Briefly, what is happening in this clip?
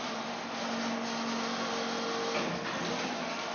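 Intarsia circular knitting machine running.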